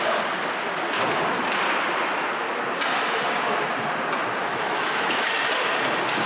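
Ice hockey arena sound during play: a steady noisy wash of skates on ice and the rink's hall, with a few light knocks from sticks, puck or boards.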